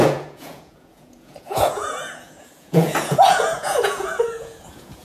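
A person laughing in three bursts, the last and longest about three seconds in.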